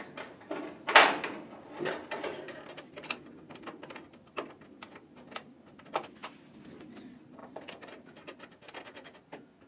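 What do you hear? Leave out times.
Hands handling aluminum A/C refrigerant tubes and their plastic end caps at a car's condenser: irregular clicks, knocks and light rattles.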